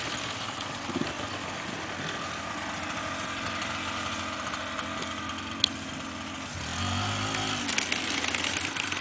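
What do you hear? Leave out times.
Off-road dirt bike engines running at a distance, their revs rising and falling unevenly as the bikes ride on forest trails.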